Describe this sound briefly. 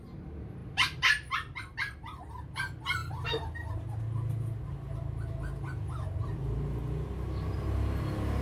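Dog barking.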